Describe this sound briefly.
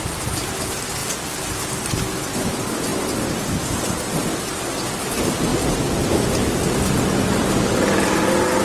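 Rain falling steadily during a thunderstorm.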